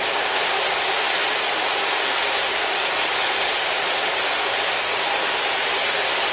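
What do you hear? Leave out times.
A long train of O scale model freight cars rolling past on the track: a steady, even rolling noise of many wheels on the rails.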